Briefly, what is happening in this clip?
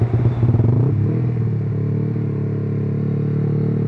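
Bored-up Yamaha R15 V3 single-cylinder engine running through an R9 GP racing exhaust.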